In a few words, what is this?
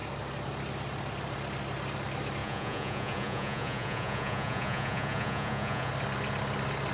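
tractor engine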